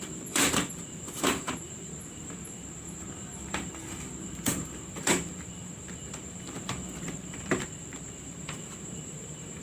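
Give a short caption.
Plastic snap clips of a Dell Inspiron N4050's palmrest cover clicking loose as its edge is pried up by hand: about ten sharp, separate clicks spread across the stretch.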